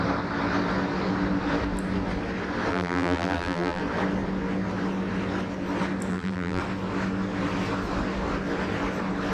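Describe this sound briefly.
A machine hum running steadily and evenly, a constant low drone over a hiss, like a motor running without change.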